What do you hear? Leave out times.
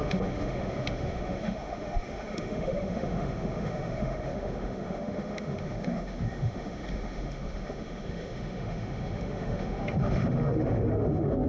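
Scuba regulator heard underwater.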